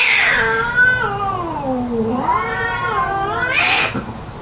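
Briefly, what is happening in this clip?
Cats fighting: a harsh scream.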